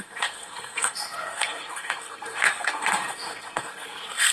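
Soft cloth rustling with scattered sharp clicks and creaks as a damp cloth is pressed and tucked down over seed in a woven bamboo basket; the sharpest clicks come about two and a half and three seconds in.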